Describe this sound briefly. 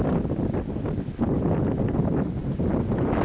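Gusty tropical-storm wind buffeting the camera microphone, a rumbling noise that rises and falls with the gusts.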